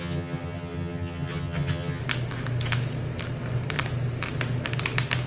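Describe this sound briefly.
Metallic foil paper crinkling and crackling in short, scattered bursts as it is folded and pressed flat by hand, over a steady low hum.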